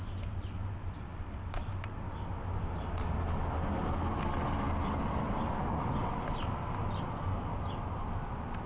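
Small birds chirping in quick, high, repeated calls over a steady low background rumble, with a few sharp clicks about one and a half and three seconds in.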